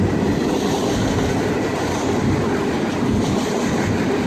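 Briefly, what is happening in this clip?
Empty BNSF freight train of double-stack container well cars rolling past at close range: a loud, steady rumble and rattle of wheels on rails.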